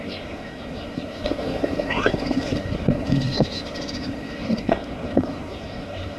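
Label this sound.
parakeet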